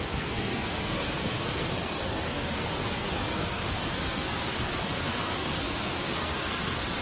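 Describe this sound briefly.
Mountain stream rushing in small cascades over boulders, a steady loud roar of falling water.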